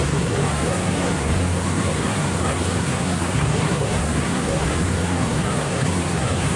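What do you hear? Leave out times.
The engine of the boat carrying the recorder running at a steady cruising speed, a constant low drone, with water rushing past the hull and some wind on the microphone.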